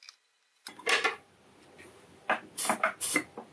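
Steel tweezers and a soldering iron being handled and set down on the tabletop: a faint click, then a run of sudden clattering knocks, loudest twice.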